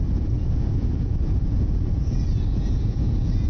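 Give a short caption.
Steady, loud low rumble heard inside the economy cabin of an Airbus A350-900 on the runway at takeoff.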